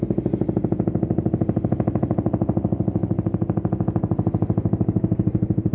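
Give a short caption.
Bell UH-1 Huey helicopter flying over, its two-bladed main rotor beating in a rapid, steady pulse over a low engine drone.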